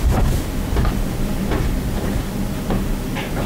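A light knock just after the start, then faint clicks at irregular intervals of about a second, over a low steady hum.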